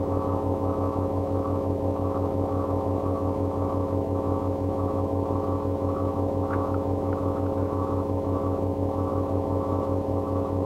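A steady low electrical hum of several held tones, pulsing gently about twice a second, with two faint ticks a little past the middle.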